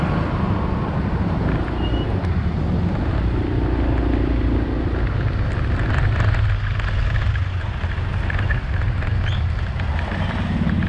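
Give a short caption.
Steady engine and road noise of a vehicle driving through city traffic, with the sound of other vehicles rising and fading as they pass.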